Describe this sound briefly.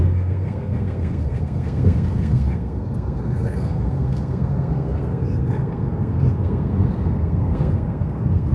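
A car driving slowly along a rough city street: a steady low engine and tyre rumble.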